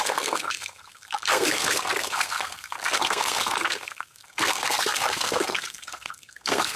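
Water splashing as a crowd of koi churn at the surface, in four bursts of a second or more, each ending in a short silence.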